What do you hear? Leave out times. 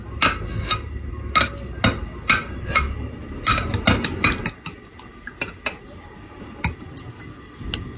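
Kitchen utensils tapping and clinking.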